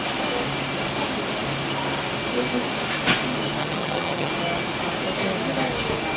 W Mt Royal Ave, Baltimore, MD - MICA Store
The back of the MICA art supply store.